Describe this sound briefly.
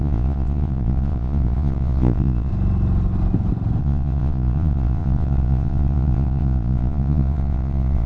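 Indian Chief Bobber Dark Horse's Thunderstroke 116 V-twin running under way while the bike slows down.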